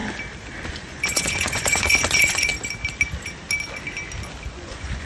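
A small bell jingling as its wearer walks: a steady ringing tone with a dense flurry of jingles about a second in, then scattered jingles at a walking pace.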